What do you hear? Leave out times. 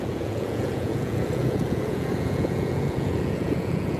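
Car driving along a wet street: steady engine and tyre noise, with the traffic around it, faintly rising and falling now and then.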